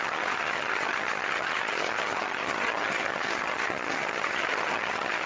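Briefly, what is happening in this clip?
An audience applauding: many people clapping steadily throughout, without letting up.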